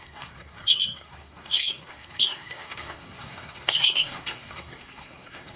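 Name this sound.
lovebird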